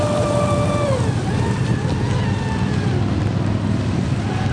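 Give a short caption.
RC race boat's SSS 3674 2075kv brushless motor on 6S, with its surface-drive prop, whining at high speed on passes.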